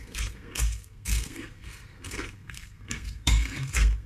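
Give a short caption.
Close-miked chewing of crunchy frosted corn flakes in milk, in two long stretches of rapid crunching, with a metal spoon clinking against a glass bowl.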